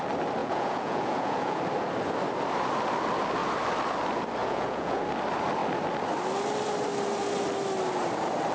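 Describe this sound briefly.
Electric motor and propeller of a Dynam Hawk Sky RC plane running steadily in flight, recorded on board with wind rushing over the microphone.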